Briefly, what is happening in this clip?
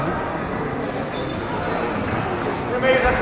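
Sword-fencing bout in a large sports hall: scattered sharp clacks and knocks from the fighters, over a steady echoing murmur of onlookers' voices, with a few louder calls.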